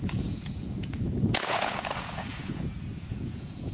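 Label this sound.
gunshot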